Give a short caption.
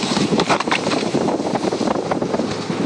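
Steady rushing noise of wind on the microphone and car tyres rolling over a packed-snow road, from a camera held out of the window of a moving car, with a few sharp clicks.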